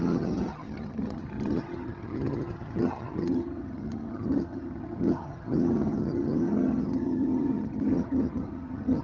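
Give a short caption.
Yamaha YZ250 dirt bike engine revving up and down over and over as the throttle is blipped and eased, with scattered knocks in between.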